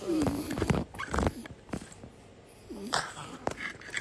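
A small dog whining in short whimpers that bend up and down, a cluster in the first second and another about three seconds in, with a thump around a second and a half.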